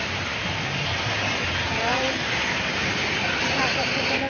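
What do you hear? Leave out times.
Busy street-market ambience.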